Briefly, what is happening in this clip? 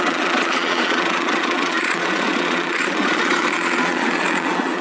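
Steady engine running sound, laid over a model tractor driving.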